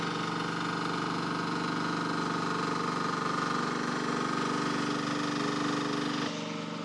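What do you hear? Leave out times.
Engine of a Furd 800 mm ride-on baby road roller running steadily as it rolls over and compacts a road sub-base.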